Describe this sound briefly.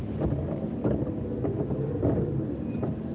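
Forklift running while being driven: a steady low drone broken by several sharp knocks and rattles.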